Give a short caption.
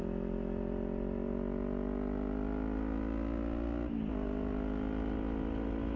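Motorcycle engine heard from the rider's seat.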